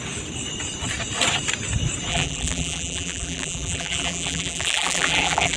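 Steady high-pitched chirring of night insects such as crickets. About four and a half seconds in, a sudden louder burst of noise with sharp clicks cuts in over it.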